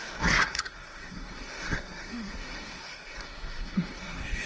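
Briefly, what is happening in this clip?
Whitewater rapids rushing and splashing around a kayak.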